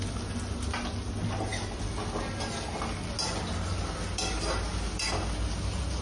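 Chopped vegetables frying in a steel kadhai while being stirred, with a spatula clinking sharply against the pan several times.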